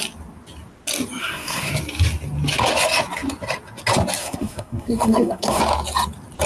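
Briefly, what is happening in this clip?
Cardboard pizza box being handled and its lid closed.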